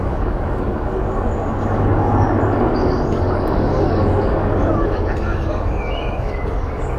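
Outdoor ambience: a steady low rumble with a few faint, short bird chirps.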